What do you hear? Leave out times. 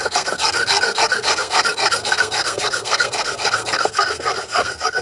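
A steel scissor blade being ground on a wet whetstone: rapid, even back-and-forth scraping strokes. The blade is being ground hard to take out a nick in its edge.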